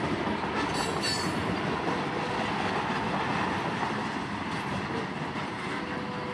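Freight train of tank cars rolling past, a steady rumble and clatter of steel wheels on the rails, with a brief high wheel squeal about half a second in.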